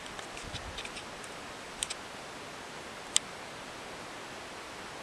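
A few small, sharp clicks over a steady hiss: faint ones in the first second, a double click about two seconds in and a sharper single click about three and a half seconds in.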